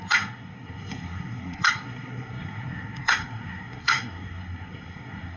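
Key taps on a tablet's on-screen keyboard while typing: four short, sharp clicks, a second or so apart and irregular, over a low steady hum.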